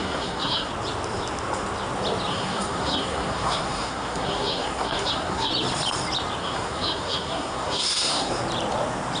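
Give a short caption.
Small birds chirping, short high notes repeated all through, over a steady low background hum.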